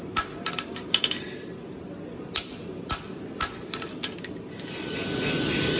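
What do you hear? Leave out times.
Hand hammer striking a red-hot steel horseshoe on an anvil while it is being forged, in irregular runs of sharp blows.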